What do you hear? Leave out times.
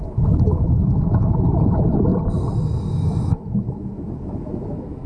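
Scuba diver breathing through a regulator underwater.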